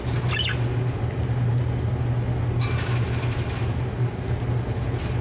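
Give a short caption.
A steady low hum runs throughout, with a few short budgerigar chirps scattered over it.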